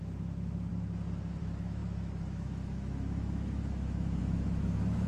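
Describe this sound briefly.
Chevy Trailblazer EXT exhaust running loud with a steady low rumble, its muffler one the owner suspects is holed and no longer attached.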